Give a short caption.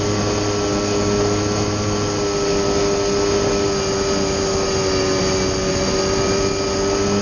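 Electric motor and propeller of a radio-controlled Korda Dethermalizer model airplane running steadily in flight, heard from a camera mounted on the plane: a steady whine over a rushing noise.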